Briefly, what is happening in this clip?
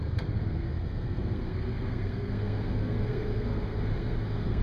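Case IH 7120 combine heard from inside its cab while harvesting corn: the steady drone of the diesel engine and threshing machinery.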